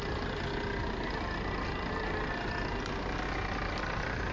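Yamaha 115 outboard motor idling steadily, a low, even rumble.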